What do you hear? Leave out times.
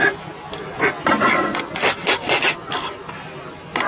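Irregular rustling and scraping of dry leaves and brick paving as a mother macaque and her clinging newborn move about.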